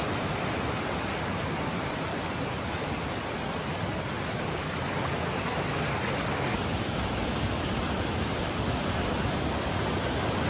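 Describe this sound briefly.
Whitewater cascade of a forest stream rushing over boulders: a steady, loud rush of water.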